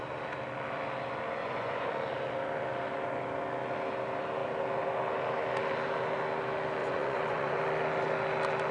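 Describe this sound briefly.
Powered parachute's propeller engine running with a steady drone that grows louder as the trike comes in low.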